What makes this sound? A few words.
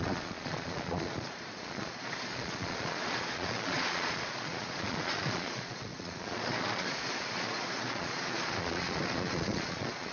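rainstorm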